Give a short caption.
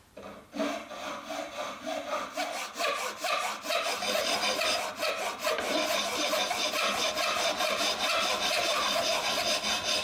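Hand file rasping on a bent metal bar clamped in a bench vise, in rapid back-and-forth strokes.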